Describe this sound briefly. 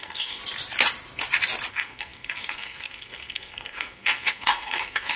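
Plastic and cardboard packaging of a bicycle tail light crinkling and rustling as it is handled and opened by hand, with irregular clicks and snaps throughout.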